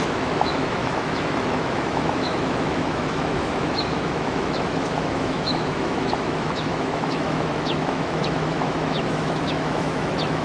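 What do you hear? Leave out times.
Steady city street ambience: a constant wash of traffic noise with a low hum under it, and many short, high, falling chirps repeating throughout.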